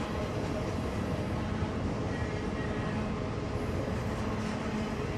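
Intermodal freight cars carrying trailers and containers rolling past close by at speed: a loud, steady rumble of steel wheels on the rails.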